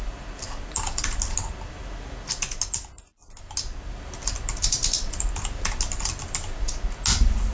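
Typing on a computer keyboard: a quick, uneven run of key clicks, broken by a short silent gap a little past the middle.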